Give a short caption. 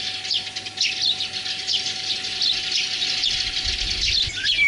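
Common starling singing.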